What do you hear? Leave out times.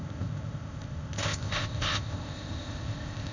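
A cordless drill/driver runs screws into an aluminium door panel.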